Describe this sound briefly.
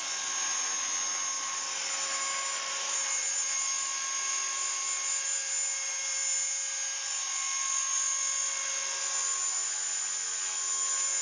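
EXI 450 SE electric RC helicopter hovering: a steady, high-pitched whine from its motor and drive gears over the hiss of the spinning rotor blades, the pitch wavering slightly as it holds the hover.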